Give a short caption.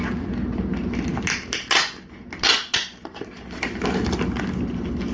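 Paper envelope and plastic wrapping crinkling and rustling as a tightly packed mailer is torn open and a sticker packet unwrapped.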